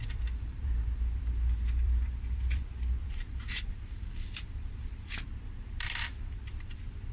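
Small handling sounds as a foam toy tractor and its foam wheels are turned and fitted by hand: scattered light clicks and short scrapes, with a longer scrape about six seconds in, over a low steady hum.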